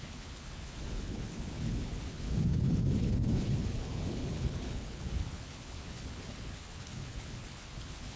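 Thunderstorm: steady rain with a low rumble of thunder that swells about two and a half seconds in and then dies back. The sound cuts in and cuts off abruptly.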